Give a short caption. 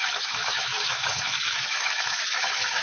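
Bacon strips sizzling in hot, bubbling fat in a nonstick frying pan.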